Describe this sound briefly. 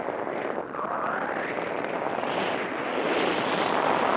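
Wind rushing over an action camera's microphone during a fast run down a powder snow slope, swelling and easing as the rider's speed changes.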